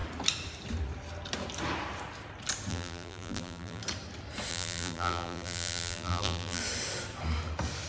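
People eating fried chicken and rice with their hands, heard up close: wet chewing and lip-smacking, scattered small clicks and soft thumps, and short noisy breaths.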